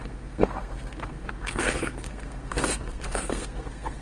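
Close-up wet biting and chewing sounds of eating soft sheep blood sausage, with a sharp click about half a second in and a few short, wet bursts after it.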